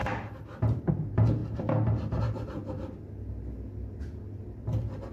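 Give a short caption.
Knife cutting tinned pineapple on a chopping board.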